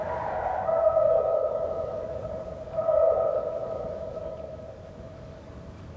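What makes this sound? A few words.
human voice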